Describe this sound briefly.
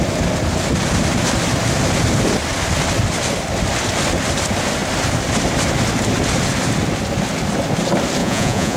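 Steady wind noise buffeting the microphone as an iceboat sails over lake ice, with the hiss of its runners on the ice underneath.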